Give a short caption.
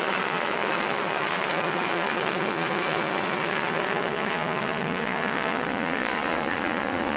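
Jet noise from an Airbus A340-300's four CFM56-5C turbofans at takeoff power as the airliner climbs out past overhead, loud, with a slowly sweeping, phasing tone as it passes.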